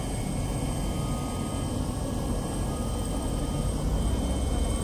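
Ambulance helicopter running on the ground with its engine and rotor turning: a steady rushing din with a thin, steady high whine. A motorcycle passes about midway, adding a slight swell.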